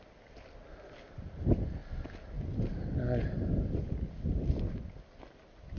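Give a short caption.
Footsteps of a person walking over rough, debris-strewn ground.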